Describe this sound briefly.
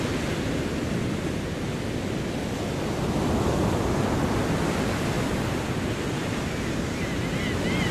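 Wind and choppy waves washing onto a shore, rising and falling in swells.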